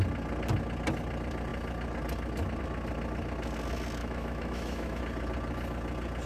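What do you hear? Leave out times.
Land Rover Defender's engine idling steadily.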